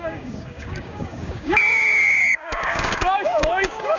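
Referee's whistle: one steady, loud blast lasting just under a second, starting a little under two seconds in, blown for the try scored from the driving maul.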